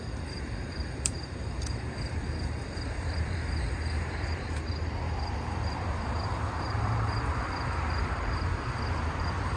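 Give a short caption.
Crickets chirping in a steady high trill on a summer night, over a constant low rumble.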